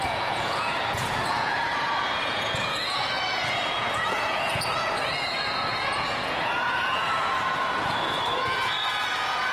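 Steady loud din of a large hall with many volleyball games at once: overlapping voices and shouts of players, with scattered smacks of a volleyball being served and played.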